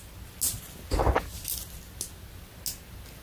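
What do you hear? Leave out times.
Lego pieces being handled and snapped together: faint, short plastic clicks at uneven intervals, about a dozen in all.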